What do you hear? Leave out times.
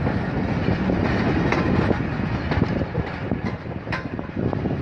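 Passenger train running, heard from a coach doorway: a steady rumble of the moving coaches with the wheels clattering over the rails in many short clicks.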